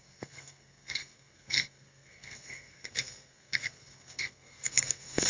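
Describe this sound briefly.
Close handling noise: scattered small clicks and taps.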